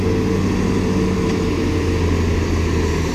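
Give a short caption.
Diesel engine of a Cat 330F tracked excavator running steadily under working load as it digs and swings its bucket, a constant low drone.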